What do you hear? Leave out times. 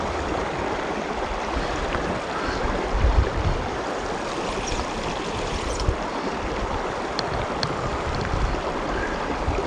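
Small mountain creek running over a cobble bed: a steady rush of flowing water.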